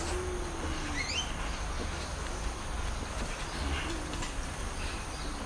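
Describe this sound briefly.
Birds calling in the trees over a steady low outdoor rumble.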